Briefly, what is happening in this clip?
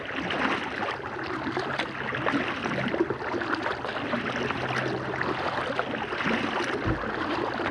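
Kayak paddle splashing steadily in calm river water, with a few dull low thumps.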